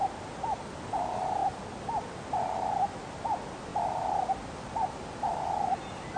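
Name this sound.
bird call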